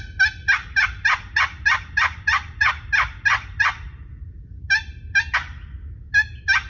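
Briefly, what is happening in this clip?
Wooden turkey box call (Purpleheart lid over a Sycamore box, Purpleheart base) worked by hand, giving runs of quick yelping notes in imitation of a wild turkey.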